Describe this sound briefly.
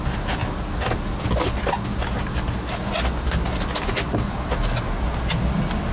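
Irregular small clicks, taps and rubbing from hands fitting a brass coupler onto a small brushed DC motor and seating the motor and its propeller shaft in a foam boat hull, over a low steady hum.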